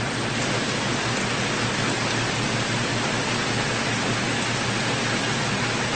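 Steady, even hiss with a faint low hum underneath: room tone and microphone noise, with no other sound.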